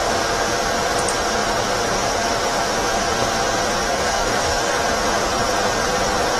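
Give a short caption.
Steady low background hiss with a faint hum: the recording's room tone between spoken lines.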